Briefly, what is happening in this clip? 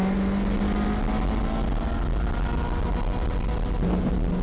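Ferrari F355 Challenge's 3.5-litre V8 running hard on track, heard from inside the cabin. The engine note holds a nearly level pitch through the corners.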